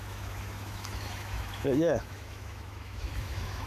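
Water running steadily at the koi pond filters, with a low steady hum underneath.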